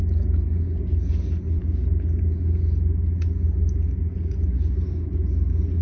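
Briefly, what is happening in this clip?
A steady low background rumble, with faint scattered clicks and scrapes as hands move baked Hasselback potatoes around a paper plate.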